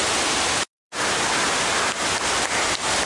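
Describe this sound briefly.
Continuous loud rush of water from a FlowRider surf-wave machine, pumped water shooting up and churning over the ride surface.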